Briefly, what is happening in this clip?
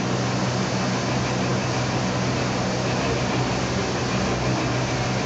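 Heecon transporter running steadily while pulling out rockwool slabs: a constant, loud machine drone with a steady low hum under it.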